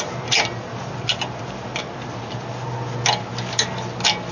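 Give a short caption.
Light metallic clicks, about half a dozen spread out, as new brake pad hardware clips are handled and pressed into place on a truck's front caliper bracket.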